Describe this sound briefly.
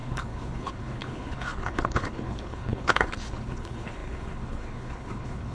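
A person chewing and biting into a fried chicken drumstick.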